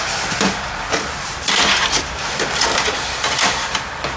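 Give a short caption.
Handling noises: a few scattered light clicks and knocks as the helmet's coiled power cord and wiring are picked up and moved.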